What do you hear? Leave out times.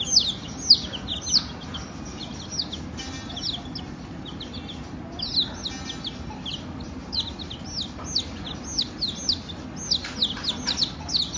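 Flock of baby chicks peeping, a busy string of high, falling peeps from many birds.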